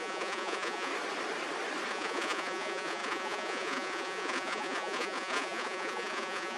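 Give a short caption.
Shallow river water rushing and splashing over rocks, a steady, even rush.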